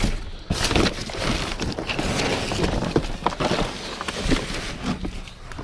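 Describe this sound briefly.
Rummaging through trash in a dumpster: a dense, irregular run of knocks, rustles and clatters as bags and items are shifted and tossed back.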